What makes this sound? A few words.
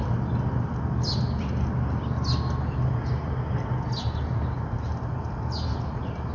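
bird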